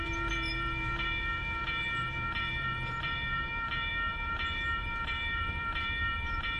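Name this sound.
crossing bell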